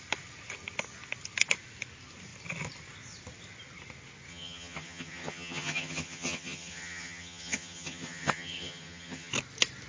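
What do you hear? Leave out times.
Thin plastic water bottle crinkling and crackling in the hands with irregular sharp clicks, while a rubber balloon is worked over its mouth.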